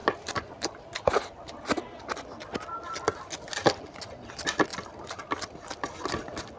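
Wet, sticky squelches and clicks of a hand kneading rice with oily mutton curry on a plate, along with chewing and lip smacks, coming irregularly a few times a second.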